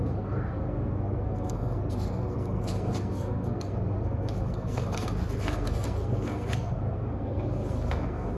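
Otterbox Exo Edge retail box being opened by hand: a fast run of sharp clicks and crackles from packaging, starting about one and a half seconds in and easing off about six and a half seconds in, with a few more near the end, over a steady low hum.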